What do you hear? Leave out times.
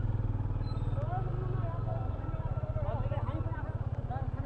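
Motorcycle engine idling with a steady low pulse.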